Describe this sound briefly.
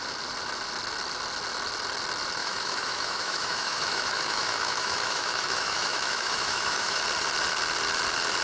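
Small Tesla turbine (bladeless disc turbine) kit spinning up: a whine of several tones rising steadily in pitch and growing louder, over a hiss, as the rotor accelerates toward tens of thousands of rpm.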